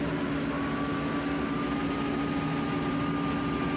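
AC Infinity 8-inch inline duct fan running steadily at low speed (level 2), its air rushing out through a 6-inch reducer. There is a steady hum over a hiss of moving air, and a faint high whine comes in about a second in.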